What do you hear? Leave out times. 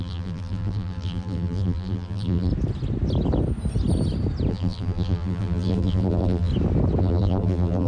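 Small birds chirping again and again over a loud, low outdoor rumble.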